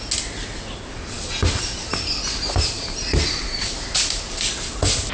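Insects chirring in a steady, high, thin drone that cuts off near the end, with about seven soft thuds of steps over dry leaf litter.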